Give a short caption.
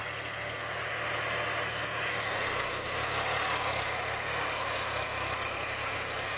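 John Deere 5050D tractor's three-cylinder diesel engine running steadily under load while it pulls a rotary tiller through the soil.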